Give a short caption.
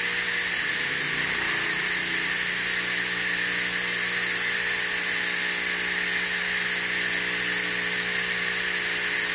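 Automatic trim saw machine running steadily.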